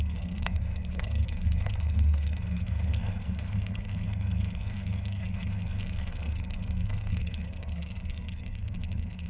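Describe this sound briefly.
Mazda MX-5 Miata driving with its top down: the engine runs steadily under a strong, uneven wind rumble over the open cockpit. A few sharp knocks from the road come through now and then.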